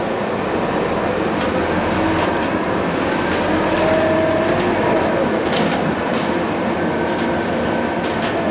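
Inside a moving Scania K230UB city bus: the diesel engine and road noise run steadily, with the cabin fittings rattling in scattered clicks, most around one and a half and five and a half seconds in. A faint whine rises briefly about three and a half seconds in.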